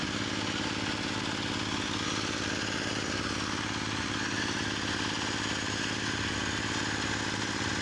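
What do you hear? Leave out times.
Small stationary engine running steadily under load, driving a paddle mixer through a belt and gear reducer as its blades churn moist soil.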